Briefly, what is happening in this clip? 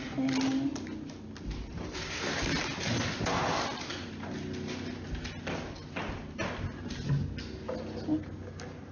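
Scattered knocks and taps of handling on a table and a cardboard box.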